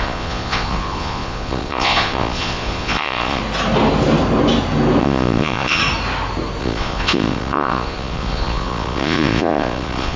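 Kitchen clatter: a string of separate knocks and clinks as utensils and containers are picked up and set down at the counter and sink, about half a dozen sharp ones spread unevenly through.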